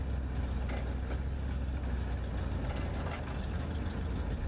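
Engine of a 1959 Chevy Viking tow truck running steadily as its wrecker winch drags a steel shipping container across the dirt, a low drone under a rough, even noise. A faint thin high tone comes and goes about every two seconds.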